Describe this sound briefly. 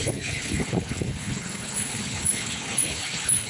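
Busy street traffic: motorcycle and jeepney engines running as they pass, a steady low hum under the noise.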